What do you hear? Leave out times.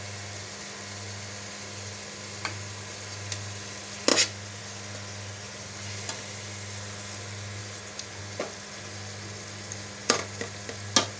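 Minced meat with bone pieces and onions sizzling in a metal pot as it is browned, stirred with a steel spoon that scrapes and clinks against the pot now and then. A steady low hum runs underneath.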